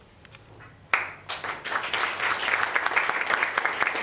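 Audience applauding, starting about a second in and carrying on steadily as a dense patter of many hands clapping.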